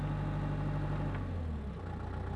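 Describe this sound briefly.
Diesel engine of a small asphalt cold milling machine running steadily, powering the hydraulics for its milling drum and conveyor belt.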